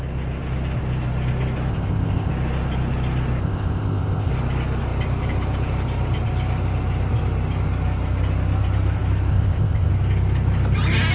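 Steady low mechanical hum, like an idling engine or running machinery. About a second before the end, a brief high squeal wavers in pitch.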